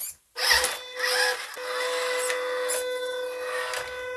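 Electric motor and gears of an MN78 1/12-scale RC crawler whining at a steady pitch as it drives on a wooden tabletop, with a short break about one and a half seconds in.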